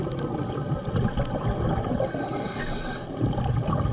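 Muffled underwater noise around a diver: an irregular low rumble with bubbling, and a few faint sharp clicks.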